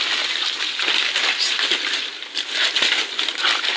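Dry leaf litter and twigs rustling and crackling in irregular bursts, disturbed by movement in forest undergrowth.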